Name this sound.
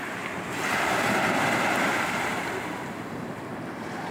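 ocean waves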